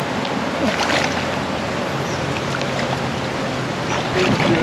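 Water splashing at the river's edge about four and a half seconds in, as a carp is lowered back into the river to be released, over a steady low outdoor rumble.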